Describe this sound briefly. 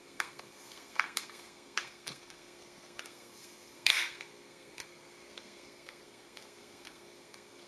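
Plastic screen bezel of an Acer Aspire 1551 laptop being pressed back onto the lid, its clips snapping into place one by one. About a dozen sharp plastic clicks come at irregular intervals.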